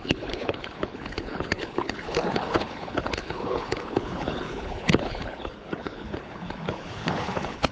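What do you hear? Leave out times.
Surf washing onto the beach in repeated swells, with many scattered sharp clicks and knocks close to the microphone.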